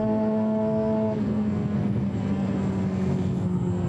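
A Suzuki GSX-R sportbike's inline-four engine runs at a steady cruising pitch under wind noise while riding. After about a second its note starts to sink slowly lower as the bike eases off.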